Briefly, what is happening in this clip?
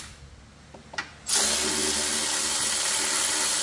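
Milwaukee Fuel cordless electric ratchet running in two bursts, spinning out the 3/8-inch-head screws that hold the belt cover on a riding mower deck.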